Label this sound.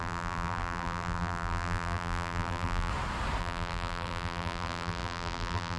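surf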